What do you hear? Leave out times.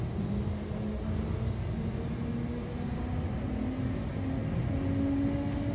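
Sanyo Electric Railway electric train running along the line, heard from the cab: a steady rumble of wheels on rail under a faint motor whine that climbs slowly in pitch as the train gathers speed.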